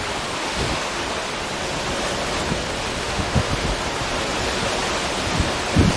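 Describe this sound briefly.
Steady rush of wind buffeting the microphone, mixed with the wash of the sea churned up by a moving ship, with a few brief low gusts thumping the microphone.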